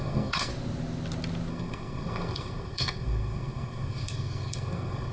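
A few sharp, separate clicks of a computer mouse and keyboard, the loudest about two and a half seconds in, over a faint steady low hum.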